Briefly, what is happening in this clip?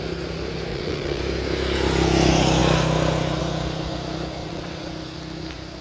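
Two motor vehicles passing on the road one after another, each engine sound swelling up and fading away.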